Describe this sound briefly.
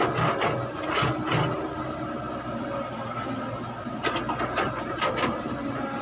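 Caterpillar hydraulic excavator's engine running steadily while it digs.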